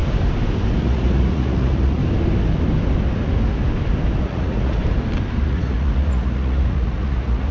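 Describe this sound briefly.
Steady road traffic noise from a busy multi-lane road.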